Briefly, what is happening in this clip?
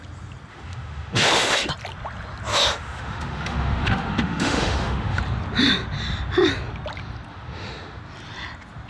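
Water splashing and sloshing around a swimmer, with short gasping breaths as her face comes up out of the pool.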